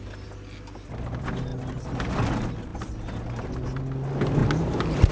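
Off-road vehicle's engine running from inside the cab, its hum getting louder about a second in, with irregular knocks and rattles as the vehicle jolts over rough ground and a sharp thump about five seconds in.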